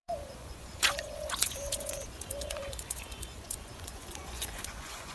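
A dove cooing, a run of short low coos in the first half, with scattered sharp clicks and crackles through the middle.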